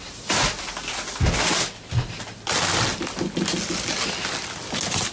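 Rustling and shuffling of heavy embroidered fabric as it is handled, in a few short noisy bursts, the longest about two and a half seconds in.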